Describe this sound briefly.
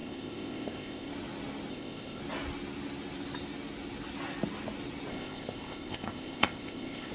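Steady mechanical hum with a thin high whine, the drone of machinery in a workshop.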